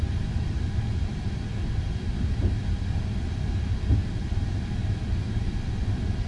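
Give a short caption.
Low, steady rumble of a passenger ferry's engines and hull heard on board, slowly growing louder.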